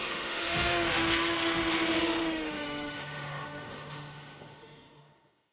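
BMW 2002 drift car sliding with its engine held at high revs and its tyres squealing. The sound fades out toward the end.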